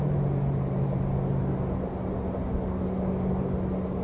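A motor droning steadily: a low, even hum over a rushing noise, with its deeper tone dropping out about two seconds in.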